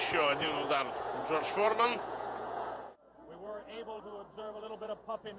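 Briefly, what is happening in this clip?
A man speaking commentary over steady crowd noise.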